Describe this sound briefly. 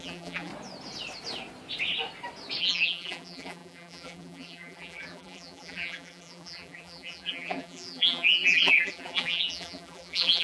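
Red-whiskered bulbul singing.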